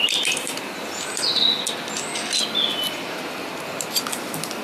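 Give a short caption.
Sharp metallic clicks and clinks of a slackline ratchet's steel frame, bolts and shackle being handled as a webbing strap is fitted to it.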